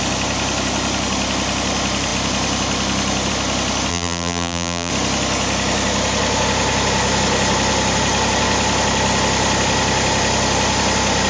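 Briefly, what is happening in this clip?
Massey Ferguson 135 three-cylinder Perkins diesel engine in a Broomwade compressor idling steadily.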